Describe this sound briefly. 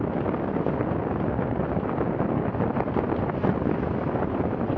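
Steady wind buffeting the microphone, mixed with the rush of water and spray along the hull of a Farrier F-82R trimaran sailing at about 10 to 11 knots through waves.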